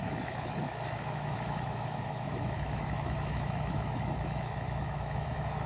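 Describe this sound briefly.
Tamco S9000 rice combine harvester running steadily while cutting rice, its Isuzu 6HK1 six-cylinder diesel and threshing machinery working under load.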